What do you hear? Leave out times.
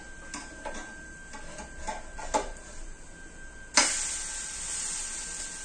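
Scattered light clinks and knocks of kitchen utensils against cookware.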